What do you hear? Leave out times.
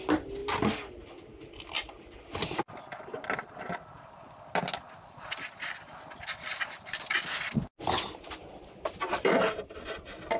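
Cordless drill boring through the transom of an RC boat hull: two runs.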